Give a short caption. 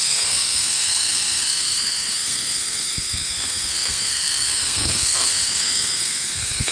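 Aerosol can of spray adhesive hissing: a short squirt.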